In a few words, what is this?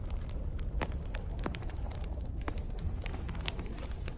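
campfire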